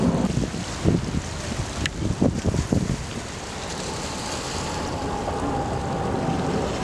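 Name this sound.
jet aircraft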